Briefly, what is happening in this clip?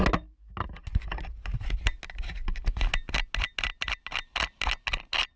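Handling noise right at the camera's microphone.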